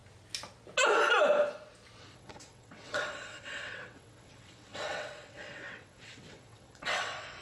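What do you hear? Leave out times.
A man coughing from the burn of extremely hot scorpion pepper sauce in his throat.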